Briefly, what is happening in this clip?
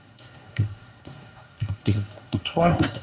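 Computer keyboard keystrokes typing a folder name: about six separate clicks at uneven intervals.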